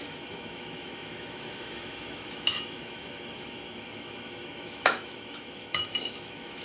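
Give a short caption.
Metal spoon clinking and scraping against a ceramic plate during a meal: a few sharp clinks.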